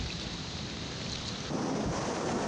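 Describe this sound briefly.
Brown whitewater rapids rushing around a kayak, with low buffeting from wind on the microphone.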